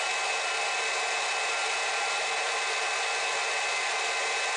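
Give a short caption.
Electric pump running steadily, circulating antifreeze from a bucket through the hydronic heating system to purge the air out.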